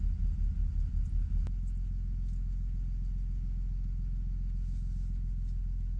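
Pickup truck engine running steadily, heard inside the cab as a low rumble. Between about a half and one and a half seconds in, the rumble throbs louder at about five pulses a second, framed by two light clicks.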